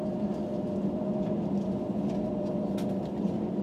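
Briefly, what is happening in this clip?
Steady hum and rush of air inside an Airbus A321 cabin parked at the gate, with several even, unchanging tones and a few faint clicks.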